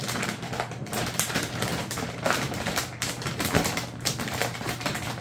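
Graphics card box being opened and its plastic-wrapped packaging handled: a run of irregular small clicks and crinkles.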